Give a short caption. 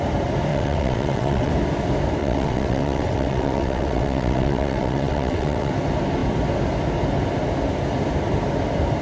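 Inside an electric commuter train's carriage.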